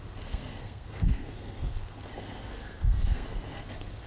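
Handling noise from a handheld camera being swung about: dull low thumps, once about a second in and again as a short cluster around three seconds in, over faint outdoor background.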